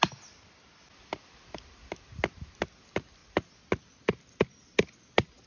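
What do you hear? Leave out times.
A wooden stick knocked repeatedly into hard, dry soil to bore a hole beside a fire pit.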